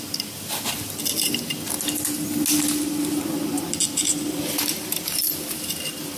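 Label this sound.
gun parts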